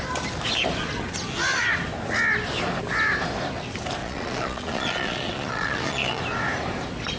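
A bird calling over and over outdoors, short repeated calls with the three loudest between about one and a half and three and a half seconds in and fainter ones after.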